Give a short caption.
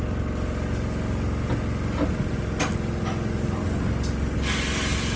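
Inside the cab of a stationary RETRAM streetcar: the tram's equipment hums steadily under passing road traffic.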